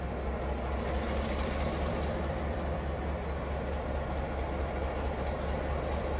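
EMD G12 diesel locomotive's two-stroke V12 engine running at idle with a steady, rhythmic low exhaust beat, a Harley-Davidson-like lope.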